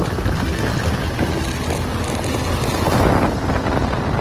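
Wind rushing over the microphone of a moving motorcycle, with the motorcycle's engine and road noise running underneath. The rush grows louder about two and a half seconds in.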